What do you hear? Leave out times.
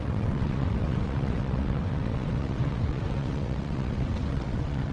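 Steady wind rumbling on the microphone over the wash of surf breaking on rocks.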